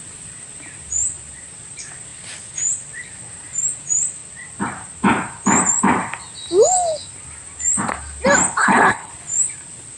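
Outdoor animal calls: a steady high-pitched whine with short chirps repeating every half second or so. Near the middle come a few short, sharp, louder calls and one call that rises and then falls in pitch.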